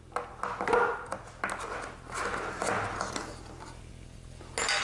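Metal lid of a can of Bondo body filler being worked and pried off: a run of sharp metallic clicks and scrapes, then a louder metallic clatter near the end.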